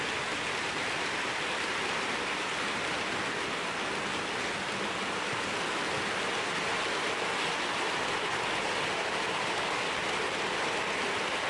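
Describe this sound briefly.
OO gauge model trains running past.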